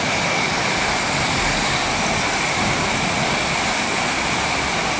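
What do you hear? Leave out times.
Heavy rain falling steadily, an even, unbroken hiss of rainfall.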